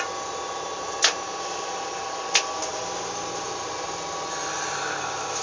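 Steady running noise in the cab of a railcar moving along the track, with a constant two-note hum and a few sharp clicks, one right at the start, one about a second in and one near the middle.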